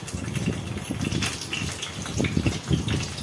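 Hot oil sizzling irregularly in a stainless-steel kadai with cumin seeds, curry leaves and a bay leaf tempering in it.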